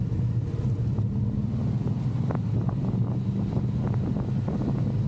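Motorcycle engine running at a steady speed on the move, with wind rushing over the microphone.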